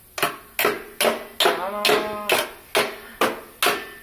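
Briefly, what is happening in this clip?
A toddler beating a small plastic toy drum with a drumstick.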